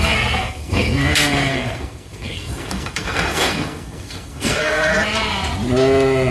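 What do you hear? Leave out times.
A flock of sheep bleating.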